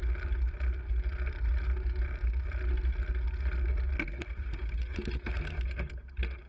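Wind buffeting and road noise on a bicycle-mounted camera while riding, a loud steady rumble. From about three and a half seconds in, a rapid series of clattering knocks and rattles takes over as the bike slows toward the road edge.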